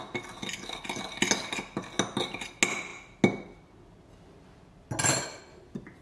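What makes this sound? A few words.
spoon stirring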